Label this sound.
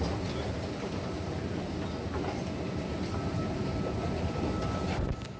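vehicle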